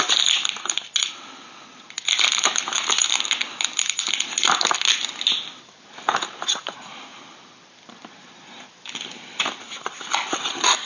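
Plastic packaging bag crinkling and rustling as a coiled charging cable is taken out of it, along with cardboard box handling. The crinkling comes in bursts, heaviest in the first few seconds, then quieter scattered handling noises.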